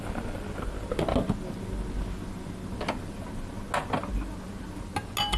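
A few faint clicks and clinks of a stainless-steel pot being handled with a wire strainer and a glass lid. The sharpest comes about three and a half seconds in, and one near the end rings briefly.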